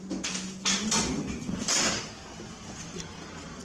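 A building's entrance door being opened and passed through, with a few sharp clacks of its hardware and latch. A steady low hum stops about a second in, and quieter outdoor background follows.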